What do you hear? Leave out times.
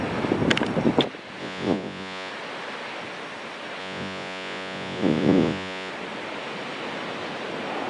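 Wind blowing across the microphone outdoors: a steady rushing hiss with several louder, irregular gusts.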